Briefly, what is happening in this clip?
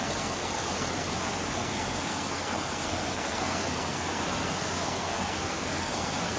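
Whitewater river rapids rushing in a steady, unbroken roar of water.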